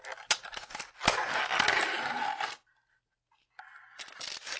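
Clear plastic blister packaging scraping and crackling against a cardboard box as it is slid out, with a sharp click a little over a second in. The handling stops for about a second, then resumes more quietly.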